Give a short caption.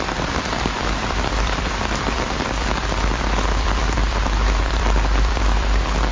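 Heavy rain drumming steadily on an umbrella overhead, a dense, even patter, with a low rumble underneath.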